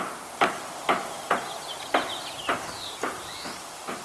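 Footsteps on a hard path, about two steps a second, each a sharp knock.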